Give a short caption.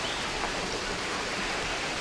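Steady rush of a rainforest creek.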